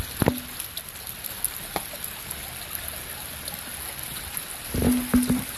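Shallow creek water trickling steadily over stones, with a few short knocks just at the start and a cluster of them about five seconds in.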